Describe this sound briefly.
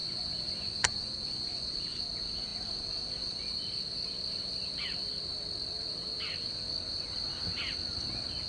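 A faint, steady high-pitched insect drone.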